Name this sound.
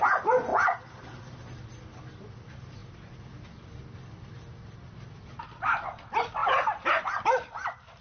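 dog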